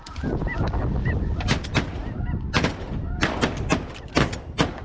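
Snow geese honking overhead, then from about a second and a half in a rapid volley of shotgun blasts from several hunters, around ten shots in quick succession.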